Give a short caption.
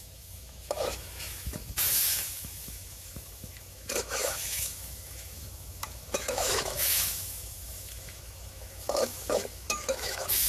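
Octopus sizzling in a metal wok while a metal spatula stirs and scrapes the pan. Later the metal ladle scrapes the wok and knocks against a plate as the octopus is served out.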